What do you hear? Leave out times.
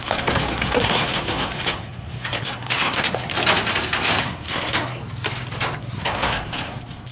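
A string of irregular clicks, knocks and rustles from a wire-mesh bird cage being approached and handled.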